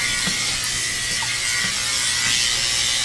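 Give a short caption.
Corded electric dog grooming clippers running steadily as they clip a small dog's coat, with a few brief knocks.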